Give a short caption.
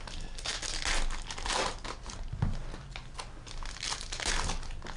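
Foil wrappers of Panini Prizm basketball card packs being torn open and crinkled by hand, with irregular crackling rustles throughout.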